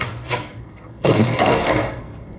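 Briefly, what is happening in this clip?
Trading cards and a plastic card sleeve being handled.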